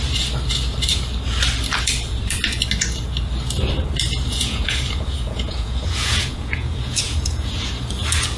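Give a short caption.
Small screwdriver and fingers handling a transistor radio's plastic case and screws: faint, irregular clicks, taps and light scrapes, with a few sharper ticks, over a steady low hum.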